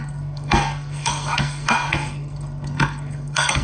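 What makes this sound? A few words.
spoon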